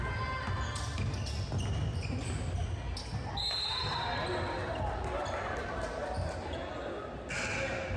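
Basketball being dribbled on a hardwood gym floor, sharp bounces over echoing crowd chatter in a large gym, with a brief high squeal about three and a half seconds in.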